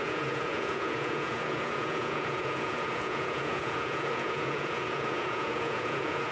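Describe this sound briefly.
Electric arc welding crackling steadily without a break, with a steady high machinery whine underneath.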